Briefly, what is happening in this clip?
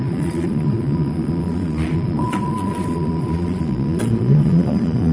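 Tram cab, standing.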